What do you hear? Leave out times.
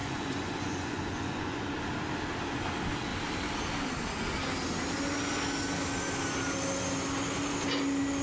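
Heavy diesel engines of a Caterpillar 320B excavator and a loaded dump truck running steadily.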